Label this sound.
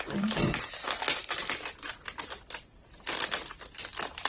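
packaging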